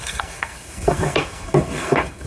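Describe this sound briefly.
Plywood boards and square wooden strips being picked up and set down on a table, giving a string of light, irregular wooden knocks and clacks.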